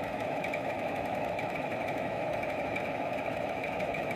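Desktop computer power supply's cooling fan running with a faint, steady hum, a sign that the supply has switched on without a motherboard. A few faint ticks come over it.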